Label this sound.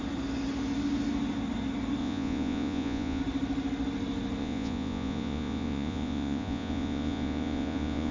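machine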